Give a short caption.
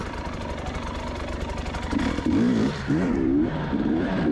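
Dirt bike engine ridden over sand and slickrock, revved in bursts with the pitch rising and falling as the throttle is opened and closed.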